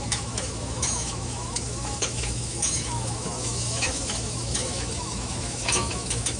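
Shredded-potato hash browns sizzling on a flat-top steel griddle while two metal spatulas scrape and tap against the plate, with a quick run of strikes near the end. A steady low hum runs underneath.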